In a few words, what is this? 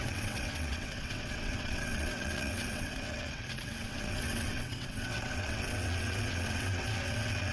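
ATV engine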